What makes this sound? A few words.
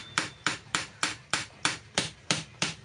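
hammer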